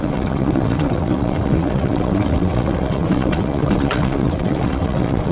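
Russell Hobbs 26080 glass electric kettle boiling a full 1.7 litres of water, a steady bubbling rush. One sharp click about three and a half seconds in, which fits its switch turning off at the boil.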